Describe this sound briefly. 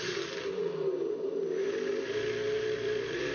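Simulated car engine sound from a GT Power RC sound and light module, played through a small loudspeaker on the chassis.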